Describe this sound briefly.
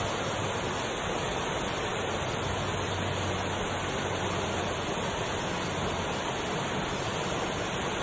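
A steady, even rushing noise like falling water, starting abruptly a moment in and holding unchanged throughout.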